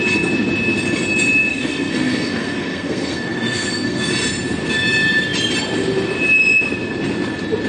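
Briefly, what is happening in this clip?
Freight train cars rolling past at speed: a steady low rumble of wheels on rail, with several high, steady squealing tones from the wheels that come and go.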